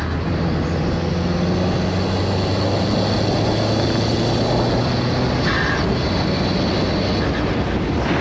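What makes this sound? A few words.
car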